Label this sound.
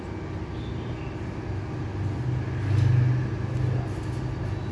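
traffic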